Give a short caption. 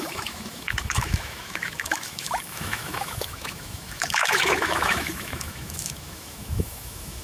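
Kayak paddle strokes: the blade dipping and splashing in the water at uneven intervals.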